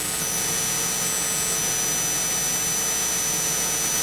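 Steady electrical hiss and hum with a thin, high-pitched whine that sets in about half a second in, and two short higher tones early on.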